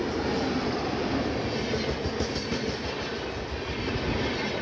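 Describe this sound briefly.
A WAP-7 electric locomotive hauling an express passenger train passes close by at speed.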